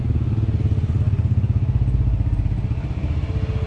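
A motor vehicle engine running close by, steady and low with rapid, even firing pulses.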